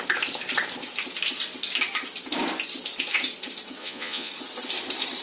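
Banana malpua batter deep-frying in hot oil in a kadai: a steady sizzle full of dense crackling.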